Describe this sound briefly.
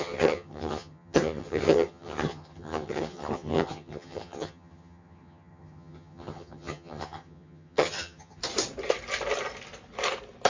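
Tools and metal parts clinking and clattering as they are handled and set down, in irregular bursts of knocks and clicks with a few short quiet spells.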